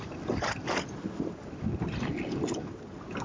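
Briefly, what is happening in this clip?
Anchor rope being paid out by hand over a small boat's bow cleat: irregular rubbing and knocking of the line, with wind buffeting the microphone.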